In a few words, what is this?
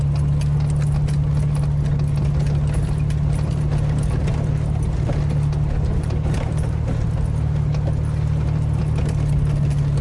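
truck engine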